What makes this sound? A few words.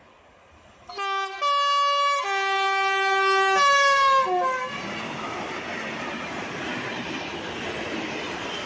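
train horn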